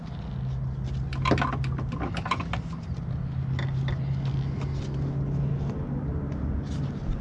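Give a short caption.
Scattered clicks and light plastic knocks as a replacement door mirror and its wiring harness are fed into a Ford Transit's door, over a steady low hum.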